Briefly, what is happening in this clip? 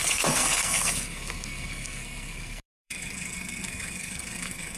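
A car tyre rolling slowly over things on asphalt and crushing them: several separate spells of crinkling and crackling as chip bags and plastic give way, with sharp snaps and clicks of breaking plastic.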